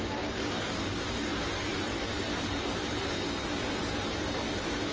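Steady background noise: an even hiss with a low hum running under it, with no speech.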